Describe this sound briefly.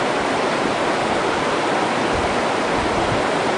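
Waterfall: a steady rush of falling water.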